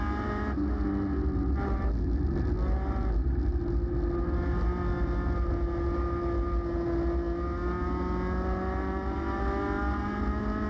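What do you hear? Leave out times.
Race car engine heard from inside the cockpit, running hard at speed.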